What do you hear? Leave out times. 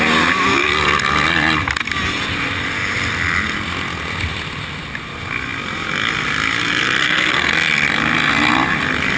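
Motocross bike engine heard from an onboard camera, revving up and dropping back again and again as the rider accelerates and shifts through the gears.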